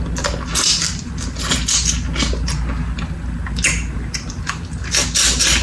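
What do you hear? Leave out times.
Boiled blue crab shell being cracked and picked apart by hand: scattered short crackles and snaps in small clusters, with quiet gaps between.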